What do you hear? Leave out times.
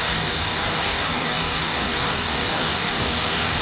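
Steady flight-deck noise of a Boeing 737-700 in its climb after takeoff: an even rush of airflow and jet engine noise at a constant level, with a faint steady hum beneath.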